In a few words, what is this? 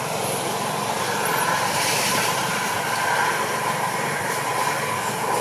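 engine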